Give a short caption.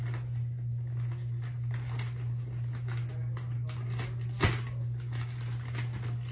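Scattered rustling and small clicks as a bag and rabbit-cage bedding are handled, over a steady low hum.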